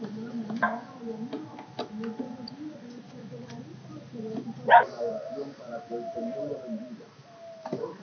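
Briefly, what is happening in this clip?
Hand work on an engine's air intake: scattered clicks and knocks from hose clamps and tools, and rubber and plastic handling as the intake hose is worked loose and pulled off the throttle body.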